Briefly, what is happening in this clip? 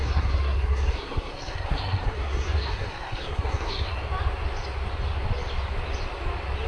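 Outdoor ambience: a steady low rumble under short, high bird chirps repeated again and again.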